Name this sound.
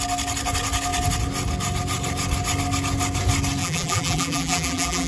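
wire brush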